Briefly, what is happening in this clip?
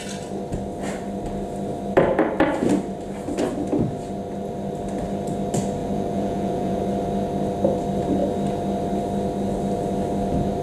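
Knocks and thuds of a dancer's body, hands and feet against a wooden tabletop, coming in three short clusters.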